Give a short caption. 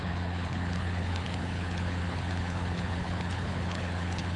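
Cessna 150's engine and propeller droning steadily, heard inside the small cockpit: a constant low hum with a rushing noise over it.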